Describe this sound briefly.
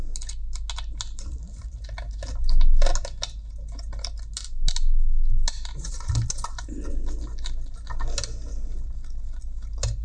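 Irregular clicks, taps and scraping of plastic headphone parts being handled and taken apart with a small screwdriver.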